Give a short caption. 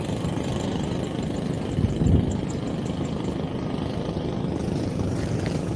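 A small engine running steadily at idle, a low even hum.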